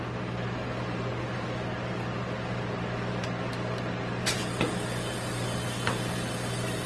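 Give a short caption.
Steady low electrical hum of a rolled-ice-cream machine's refrigerated cold plate running.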